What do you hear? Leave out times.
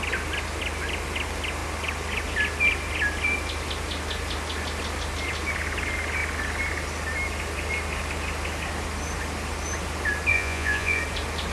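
Wild birds singing: several rapid trills of quick ticking notes and scattered short chirps, over a steady low hum.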